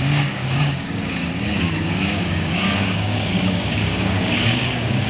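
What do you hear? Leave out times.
Engines of several off-road derby cars running and revving on a dirt track, their pitches wavering up and down over one another.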